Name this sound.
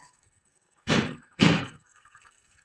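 thud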